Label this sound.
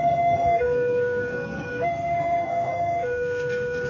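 level crossing alarm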